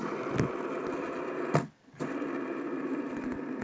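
Fidget spinner whirring close to the microphone, with a click and a brief break about two seconds in before the whirr resumes.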